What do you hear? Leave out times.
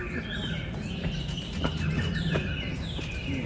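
Birds chirping in short high calls, some stepping down in pitch, over a steady low background hum.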